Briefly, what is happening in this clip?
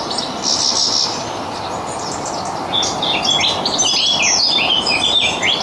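Small songbirds singing.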